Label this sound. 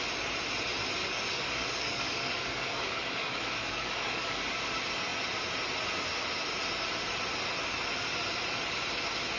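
lathe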